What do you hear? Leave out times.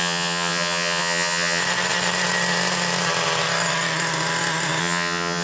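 Traxxas TRX 3.3 two-stroke nitro engine in a Revo RC truck, running steadily on the bench after a rebuild with a replacement connecting rod.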